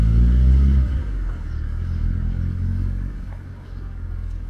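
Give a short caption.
A car drives past.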